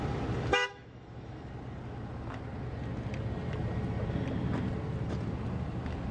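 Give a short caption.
Pickup truck engine idling steadily.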